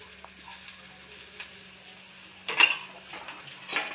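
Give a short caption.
Sliced okra sizzling steadily in oil in a frying pan, with light clinks of a spoon on steel.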